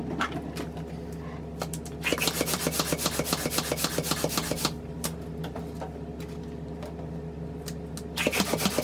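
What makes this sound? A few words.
balloon pump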